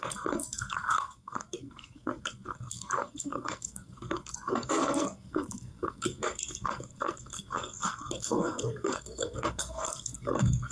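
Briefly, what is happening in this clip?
Close-miked crunching and chewing of crumbly grey clay: dense, irregular crisp cracks as the pieces are bitten and ground in the mouth.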